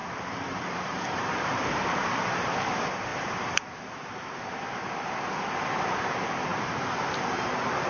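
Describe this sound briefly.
Steady rushing noise of a thunderstorm's wind and rain.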